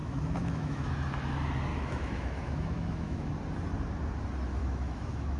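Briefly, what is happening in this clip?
Motor vehicle engine on a city street.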